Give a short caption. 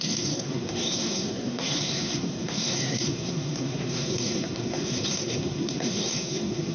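A steel folding-knife blade (Ganzo Firebird F759M, 440C) stroked along a newspaper-wrapped wooden block.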